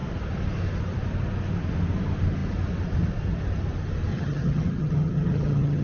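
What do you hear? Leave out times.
City street traffic noise: a steady, low rumble of passing vehicles.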